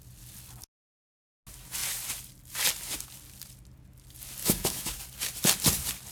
Running Footsteps on Grass
Foley recordings of running through grass and/or leaves.